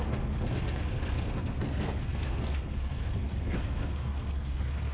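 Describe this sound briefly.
Wind rumbling on a microphone mounted outside a moving VW Kombi van, over the steady drone of the van running along a dirt road.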